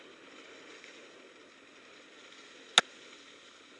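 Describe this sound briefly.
Engine of an enduro off-road machine running steadily on a dirt trail.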